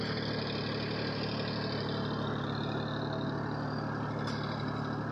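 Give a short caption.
Massey Ferguson tractor's diesel engine running steadily under load as the tractor pulls a tillage implement through a ploughed field, heard close up from the driver's seat.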